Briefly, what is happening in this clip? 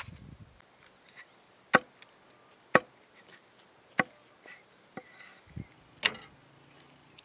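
Hatchet chopping raw whole chickens apart on a thick round wooden chopping block.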